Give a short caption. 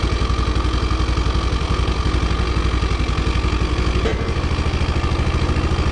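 Troy-Bilt Pony riding mower's single-cylinder overhead-valve engine running steadily just after starting, with its valve cover off so the rocker arms are exposed. This is its first run after a bent push rod was replaced and the valves adjusted.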